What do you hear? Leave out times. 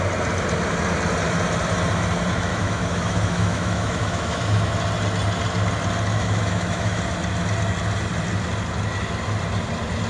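Farm tractor's diesel engine running steadily while pulling a round baler through the hay.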